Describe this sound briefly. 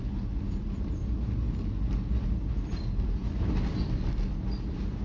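Steady low rumble of a vehicle driving along a village road, engine and road noise heard from the moving vehicle.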